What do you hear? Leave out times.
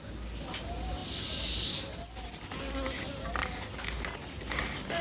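An insect's high-pitched, buzzing trill comes in three stretches.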